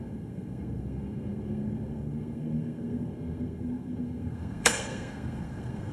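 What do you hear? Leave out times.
A steady low rumble.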